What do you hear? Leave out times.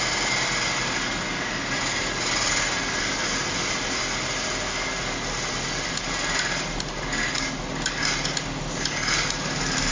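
Newlong portable bag-closing sewing machine running steadily with an even motor whine.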